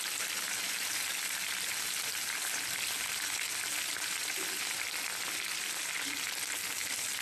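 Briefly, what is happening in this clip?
Chicken pieces sizzling in hot oil in a wide metal karahi: a steady frying hiss with scattered small pops and spits.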